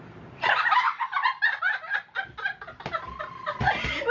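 Several young women laughing loudly together with squeals, starting about half a second in, with a few dull thumps near the end as cushions are swung and hit.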